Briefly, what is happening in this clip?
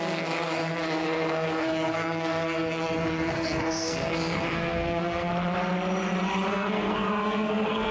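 Pulsejet engines of model aircraft in flight, running with a loud, steady low drone full of overtones.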